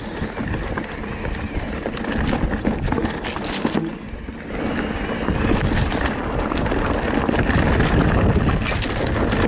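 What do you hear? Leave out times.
Electric enduro mountain bike riding over rocky singletrack: tyres rolling over stones and dirt with frequent clatter and knocks from the bike.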